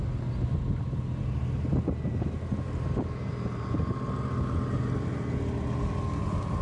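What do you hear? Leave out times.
Several cars' engines idling together.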